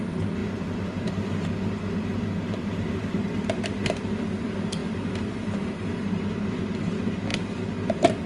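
Steady mechanical hum, like a kitchen fan or appliance running, with a few light clicks and taps as a yogurt tub is handled over a bowl.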